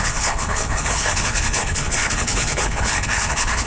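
Faber-Castell Pitt pastel pencil scratching across paper in quick, repeated short strokes as colour is hatched into a background.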